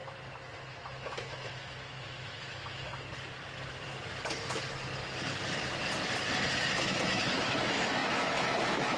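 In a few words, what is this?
train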